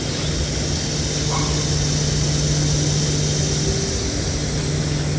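Summer garden ambience: a steady high insect drone with a steady low hum beneath it, and two short chirps, one about one and a half seconds in and one near the end.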